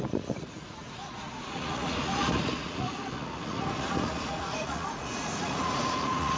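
Steady road and engine noise inside a moving car at highway speed. A voice is heard briefly at the start.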